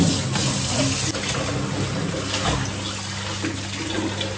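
Kitchen tap running steadily into a stainless-steel sink as hands rinse meat under the stream, with a few light knocks and a low steady hum underneath.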